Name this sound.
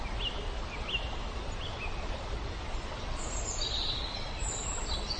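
bird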